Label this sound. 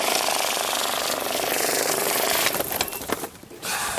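money counter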